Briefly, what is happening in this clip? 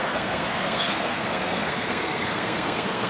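Steady outdoor rushing noise, like running water or wind in the trees, with faint short high chirps here and there and a few light clicks.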